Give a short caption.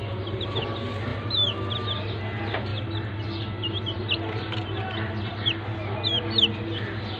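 Young chicks peeping, a steady scatter of short high cheeps, over a steady low hum.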